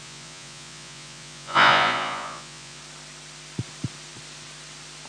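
A breathy sigh into a close headset microphone about two seconds in, fading over most of a second, with two soft clicks shortly after the middle, over a faint steady electrical hum.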